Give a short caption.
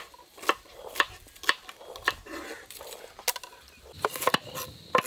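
Kitchen knife chopping fresh okra on a wooden board.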